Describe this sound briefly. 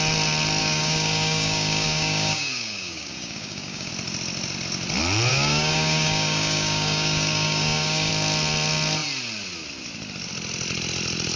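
Robin 22 cc two-stroke brush cutter engine catching on a pull-start and idling.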